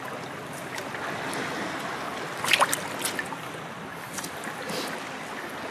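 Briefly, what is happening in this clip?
Shallow water lapping and trickling over rock, with scattered wet squelches and clicks from a knife and hands working a sea cucumber.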